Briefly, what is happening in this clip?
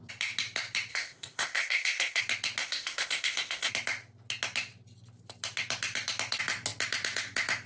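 Screwdriver clicking and scraping against the metal of a Makita drill's motor housing as the brush holder and field coil are pried loose.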